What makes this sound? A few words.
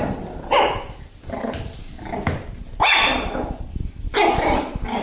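dog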